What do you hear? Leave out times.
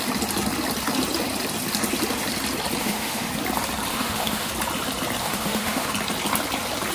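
Steady noise of running, splashing water.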